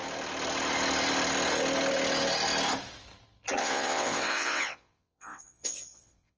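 Milwaukee cordless impact wrench hammering in two bursts, about three seconds and then about one second, as it drives an improvised press that pushes a bronze bushing into the forklift steer axle's bore. A few light metal clicks follow near the end.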